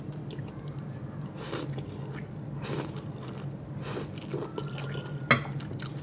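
A person slurping and chewing a mouthful of spicy instant noodles with petai beans, several short slurps about a second apart. A single sharp click a little over five seconds in is the loudest sound.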